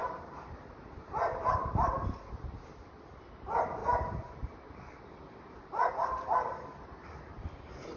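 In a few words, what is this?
dog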